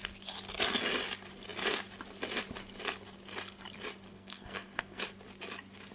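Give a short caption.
Close-miked biting into crispy KFC fried chicken.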